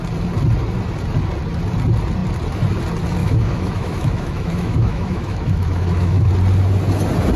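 Heavy rain pouring down on a flooded street while gusty wind buffets the microphone in uneven low rumbles. A car approaches through the water, its low engine hum plainest toward the end.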